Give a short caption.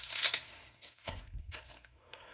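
Plastic wrapping of 2020 Bowman Chrome value packs crinkling and tearing as the card packs are pulled out, in irregular bursts with quieter gaps and a few sharp clicks.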